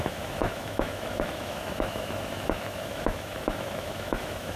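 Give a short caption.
Footsteps.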